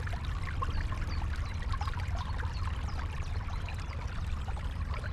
old river bed, drava, melje, maribor - stream spring poema
spring waters, brush and stones, flock of fish ... as if they contemplate how to get from the backwaters to the old riverbed